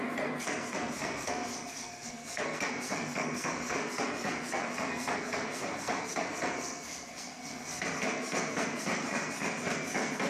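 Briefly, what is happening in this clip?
100 lb Reiter air hammer striking a glowing bar of 1045 steel in runs of rapid blows.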